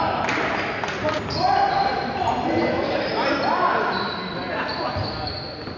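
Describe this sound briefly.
Live basketball game on a hardwood gym court: the ball bouncing and thudding while players call out indistinctly, all echoing in a large hall.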